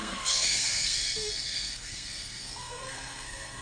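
A person's short, noisy breath out about half a second in, lasting a second or so, then a quiet room with a faint hum of voice near the end.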